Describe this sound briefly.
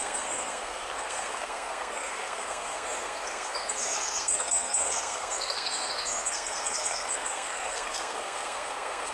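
Shallow forest stream rushing over stones, a steady, even rush of water.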